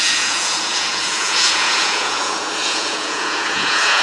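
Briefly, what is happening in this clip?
Beechcraft King Air twin turboprop engines running.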